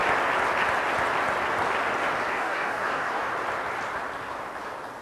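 Church congregation applauding, the applause slowly thinning and fading out near the end.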